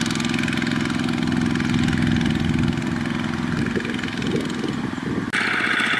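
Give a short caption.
Kubota ZT120 single-cylinder diesel engines of two-wheel walking tractors running steadily while hauling loaded trailers.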